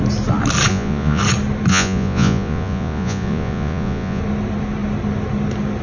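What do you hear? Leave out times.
Paper and chipboard pieces being handled and pressed onto a scrapbook page on a tabletop.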